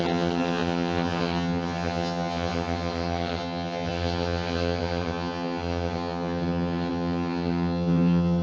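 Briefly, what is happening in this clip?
Chichibu Railway 1000 series electric multiple unit (ex-JNR 101 series) running past.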